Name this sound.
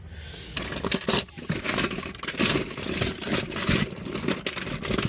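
toy cars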